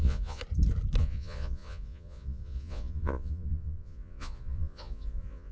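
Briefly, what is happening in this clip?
Scattered clicks and knocks as a fish fillet is handled and cut with a knife on a plastic cutting board, over a low rumble of wind on the microphone.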